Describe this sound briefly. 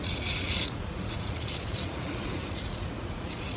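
Straight razor scraping through four days' beard growth under lather.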